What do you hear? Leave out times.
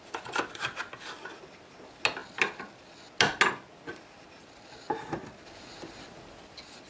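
Aluminium dowelling jig and a pine workpiece being handled and set in a metal bench vise.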